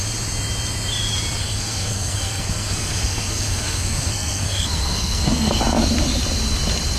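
Tropical rainforest insects keeping up a steady, high-pitched chorus; a second, stronger insect tone joins about four and a half seconds in. A faint voice is heard about five and a half seconds in, and the sound cuts off suddenly just before the end.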